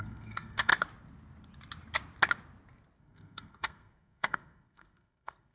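A string of sharp, irregular plastic clicks, like a plastic toy gun being handled and its trigger worked, with the sound cutting off suddenly near the end.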